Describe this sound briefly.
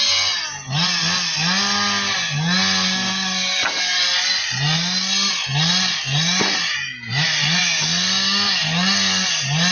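Two-stroke chainsaw running hard, its pitch sagging and climbing back again and again as it bites into and frees from wood.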